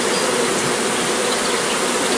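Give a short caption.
A mass of honeybees buzzing steadily in one continuous drone as a freshly cut-out colony settles onto and into its new hive box.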